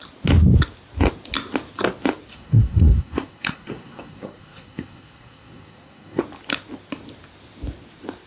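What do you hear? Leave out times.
Close-up crunching and chewing of lumps of peschanka, a dry, crumbly edible clay, with many short crisp crunches.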